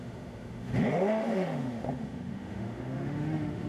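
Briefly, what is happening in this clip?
Lamborghini Gallardo LP570-4 Super Trofeo Stradale's V10 engine revved hard a few times at standstill, each rev rising and falling quickly.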